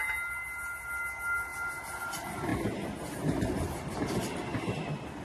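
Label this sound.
light rail train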